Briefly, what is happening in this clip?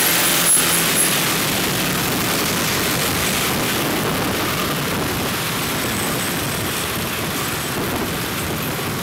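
Honda Win motorcycle riding in busy street traffic among other motorbikes, with steady loud engine and road noise.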